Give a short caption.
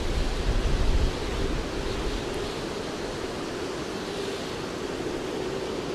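Wind rushing steadily through the crowns of pine trees.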